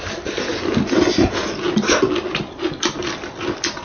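People eating noodles with chopsticks from porcelain bowls: chewing and slurping, with frequent short, irregular clicks of chopsticks against the bowls.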